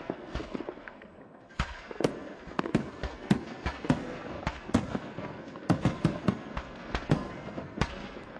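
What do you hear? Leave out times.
Fireworks display: a near-continuous string of aerial shell bursts and bangs.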